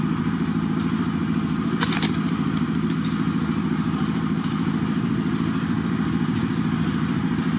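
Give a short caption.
Steady low drone of an engine running at idle.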